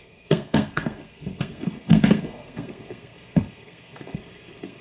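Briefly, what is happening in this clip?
Hard plastic knocks and clatters as a plastic storage container and its lid are handled, in short clusters with gaps between.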